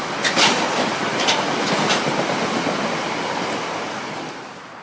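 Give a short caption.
Two coupled Irish Rail Class 2800 diesel multiple units approaching and passing close.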